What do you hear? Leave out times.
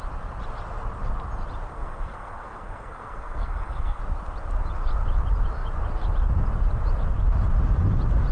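Wind buffeting the microphone: a loud, gusting low rumble.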